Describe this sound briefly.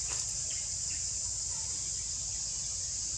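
Steady high-pitched drone of insects, unbroken, over a low steady rumble.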